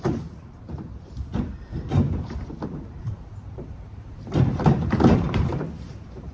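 Scattered knocks and rattles of shed parts being handled during dismantling, with a denser clatter about four seconds in.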